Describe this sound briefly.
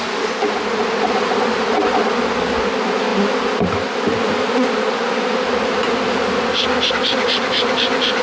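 Honeybees from an opened hive buzzing in a steady hum, with a few sharp knocks from the wooden hive boxes being handled.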